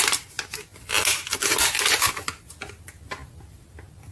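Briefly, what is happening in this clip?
Hands working a hard plastic toy case.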